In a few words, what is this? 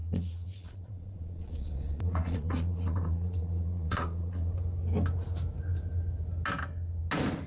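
tools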